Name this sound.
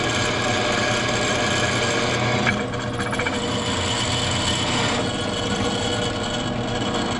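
drill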